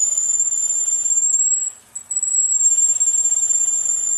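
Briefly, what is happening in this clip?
A drill squealing as it cuts into a bronze brake-cylinder casting turning in a lathe: a loud, high-pitched squeal that breaks off briefly and comes back several times.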